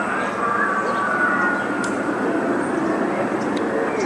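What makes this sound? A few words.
engine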